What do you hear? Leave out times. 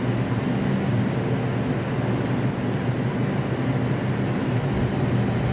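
R142 subway train pulling out of an underground station and running past along the platform, with a loud, steady noise of wheels and motors throughout.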